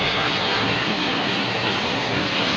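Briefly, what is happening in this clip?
Water rushing out under the sluice gates of a river barrage, a steady churning of white water.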